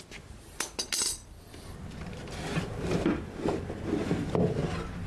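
Lotus Elise composite crash box and its alignment clamps being handled as the box is unclamped and taken off the aluminium chassis: a few sharp clicks about a second in, then scraping and irregular knocks that grow louder.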